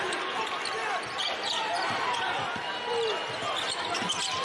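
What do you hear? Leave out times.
Basketball game sound on an arena court: a ball bouncing on hardwood, repeated short sneaker squeaks, and a steady crowd noise underneath.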